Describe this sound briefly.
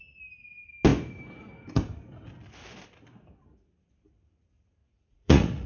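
Fireworks display: sharp bangs of shells bursting, often two or three in quick succession.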